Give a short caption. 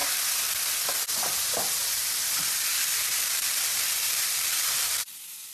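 Marinated chicken breast pieces sizzling loudly in hot oil in a grill pan as they are tipped in and pushed around with a wooden spatula, with a couple of faint knocks.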